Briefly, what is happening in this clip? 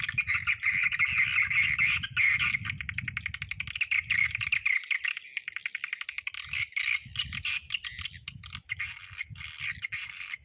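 Swiftlet calling sound, a recording played through the loudspeakers of a swiftlet house: a dense, fast run of chirps, clicks and trills that goes on throughout. This is the dusk 'tarikan' lure used to draw swiftlets into the house to roost and nest.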